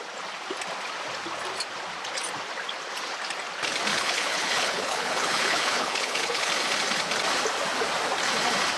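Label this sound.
stream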